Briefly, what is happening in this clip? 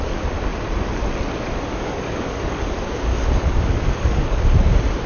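Shallow river rapids rushing steadily, with wind on the microphone.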